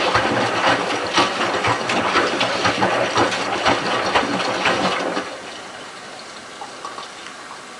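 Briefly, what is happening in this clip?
Miele Touchtronic W3033 front-loader's drum turning on its delicate cycle, with water sloshing and splashing inside over a low machine hum.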